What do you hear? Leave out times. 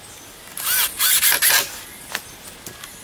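Woodworking noise.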